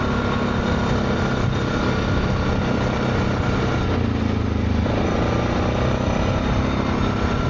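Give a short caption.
ATV engine running under way at road speed, steady and loud.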